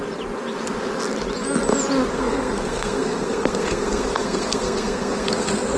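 A honeybee colony in an opened hive buzzing as a steady, dense hum, with a few light clicks and taps from the frames being handled, the sharpest about three and a half seconds in.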